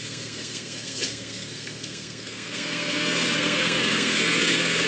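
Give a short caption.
Tractor engine running steadily while it pulls a grain drill.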